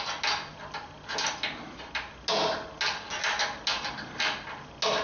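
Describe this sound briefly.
Metal wrench clinking and clicking irregularly on the oil drain fitting as it is run in and tightened down in the engine's drain hole, with several sharper clanks.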